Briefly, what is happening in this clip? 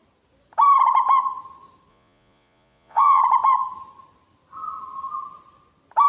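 Zebra dove (perkutut) singing its rolling coo.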